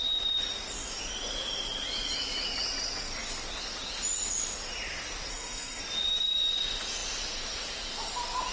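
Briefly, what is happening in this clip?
Amazon rainforest birds calling over a steady high insect buzz and a low hum.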